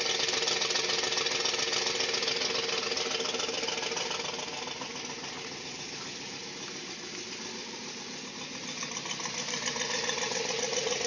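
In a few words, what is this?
car engine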